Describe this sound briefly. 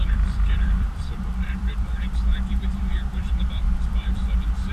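Ford 460 V8 pickup engine droning low inside the cab while towing.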